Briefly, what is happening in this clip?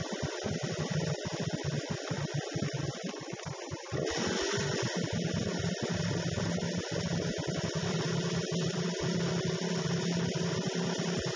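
A faint, steady electrical hum made of several unchanging tones.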